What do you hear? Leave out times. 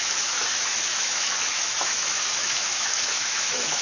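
Steady splashing of pool fountain jets arcing into the water, a continuous even rush.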